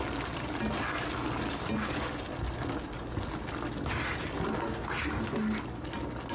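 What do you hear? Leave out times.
Tomato-paste and broth gravy with carrots and onions simmering in a frying pan, stirred with a plastic spatula: a steady wet bubbling hiss with occasional scrapes of the spatula against the pan.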